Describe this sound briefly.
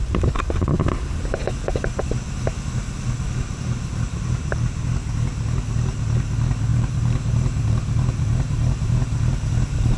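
Jaguar XK twin-cam straight-six idling steadily after a cold start.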